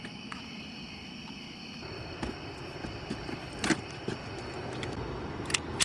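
Clicks and knocks of a car's centre console being opened and a handgun being taken out and handled, with a sharp click about three and a half seconds in and two more sharp clicks near the end, over a steady hum.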